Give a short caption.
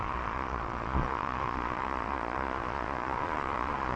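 Steady road traffic from a busy multi-lane road below: a continuous hiss of tyres and car engines.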